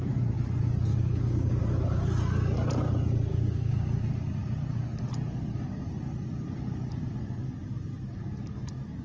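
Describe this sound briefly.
Motor vehicle traffic: a steady low engine hum with several vehicles passing one after another, each swelling and fading.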